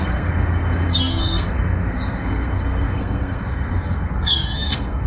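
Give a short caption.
Birds giving high, thin, wavering calls at irregular intervals.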